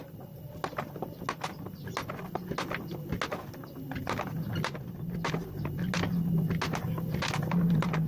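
Irregular sharp clicks and taps as a knife cuts hot glue sticks into small pieces on a wooden tabletop and the pieces drop onto it. A low steady hum underneath grows louder in the second half.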